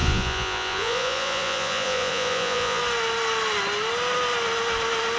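Cordless drill boring a 7/32-inch hole through a masonite panel: the motor whine steps up in speed about half a second in, sags briefly under load about three and a half seconds in, and stops at the end.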